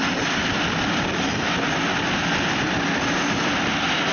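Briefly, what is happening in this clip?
Freight train of covered grain hopper wagons rolling past: a steady rumble and clatter of wheels on the rails.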